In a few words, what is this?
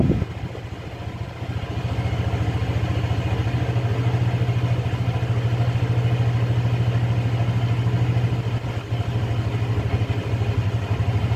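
scooter engine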